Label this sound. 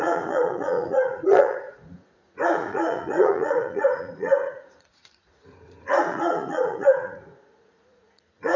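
dog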